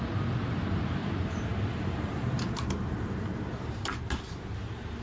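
Steady low machinery hum, with a few sharp clicks in the second half: two light ones about two and a half seconds in, then two louder ones close together about four seconds in.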